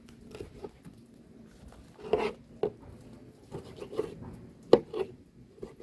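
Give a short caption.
Kitchen knife cutting scotch bonnet pepper and tomato.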